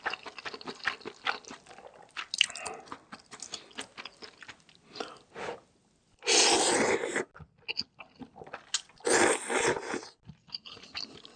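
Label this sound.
eating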